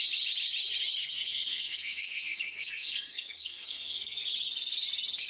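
Caged canaries singing: a continuous run of fast, rapidly repeated trills.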